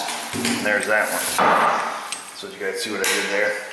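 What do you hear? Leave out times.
Hammer blows on steel, each ringing briefly: a hammer driving a rust-seized U-joint bearing cup out of a driveshaft yoke by catching the cup's edge. A few single blows.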